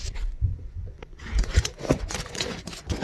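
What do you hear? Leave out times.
Handling noise from a phone being moved by hand.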